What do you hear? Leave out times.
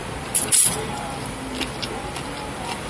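Close-up mouth sounds of eating sea grapes: sharp wet clicks and smacks as the beads are bitten and chewed.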